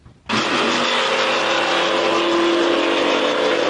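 Corded jigsaw cutting plywood. The motor is silent at first apart from two short clicks, then starts up under half a second in and runs steadily through the cut.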